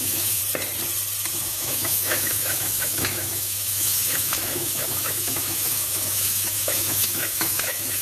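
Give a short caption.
Sliced tomatoes sizzling as they are stirred into frying onion, ginger-garlic and green chilli masala in a pressure cooker pot, the ladle scraping and clicking against the pot.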